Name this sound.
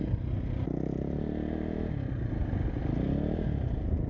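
motorcycle engine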